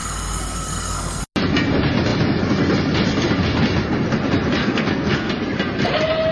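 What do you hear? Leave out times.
Large-scale electric model train.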